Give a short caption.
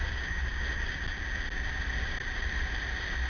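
Wind rush buffeting a microphone mounted on a KTM 950 motorcycle while riding at road speed, over the bike's LC8 V-twin running steadily. A steady high whine sits on top.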